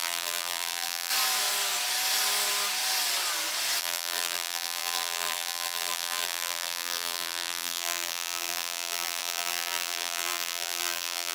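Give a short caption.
Electric hand drill run in short bursts, speeding up and slowing down as it bores holes through a knife's wooden handle scales.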